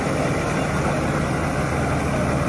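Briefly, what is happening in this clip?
Self-propelled combine harvester running steadily while cutting standing wheat.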